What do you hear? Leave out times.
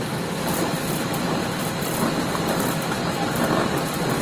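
Kashima Rinkai Railway 6000-series diesel railcar under way, heard from inside the passenger cabin: a steady drone of the engine and wheels on the rails.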